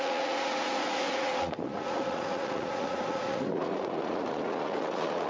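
1995 Lennox HS29 4-ton central air conditioner condensing unit, with a Copeland reciprocating compressor, running in cooling mode: a steady hum with a constant whoosh from the condenser fan. About three and a half seconds in, the humming tones fade under a rougher rush of air.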